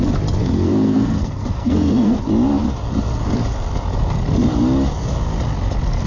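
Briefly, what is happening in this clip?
Dirt bike engine heard from on board, riding hard: its pitch climbs and drops back over and over as the throttle is opened and shut through the gears.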